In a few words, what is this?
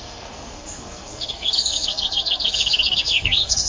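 bird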